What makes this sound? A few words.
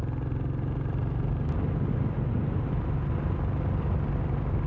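motorcycle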